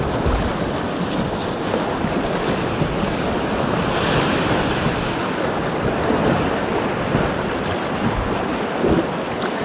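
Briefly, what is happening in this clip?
Rushing river whitewater heard from a packraft riding a wave train on a river running at about 1600 cfs, with wind buffeting the microphone.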